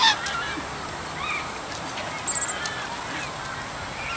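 Domestic geese honking: one short, loud honk just after the start, then scattered fainter calls.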